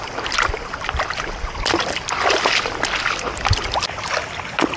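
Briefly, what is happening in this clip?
Shallow stream water splashing and sloshing as a person wades and shifts river stones in it, with many sharp clacks of stones knocking together.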